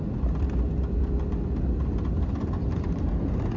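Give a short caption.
Jet airliner heard from inside the cabin over the wing during landing: a steady engine and airflow rumble.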